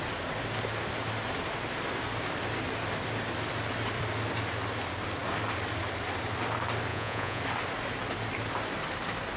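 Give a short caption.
A bite of habanero pepper being chewed with the mouth closed: a few faint soft clicks over a steady hiss and a low hum.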